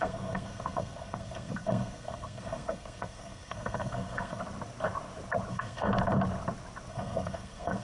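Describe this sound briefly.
Sea water sloshing and slapping against the plastic hull of a kayak bobbing on choppy water, coming in irregular surges with small knocks.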